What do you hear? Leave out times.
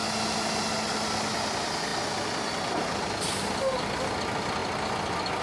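Diesel engine of a tri-axle dump truck.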